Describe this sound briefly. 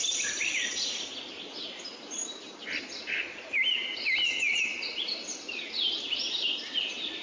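Birds singing and chirping.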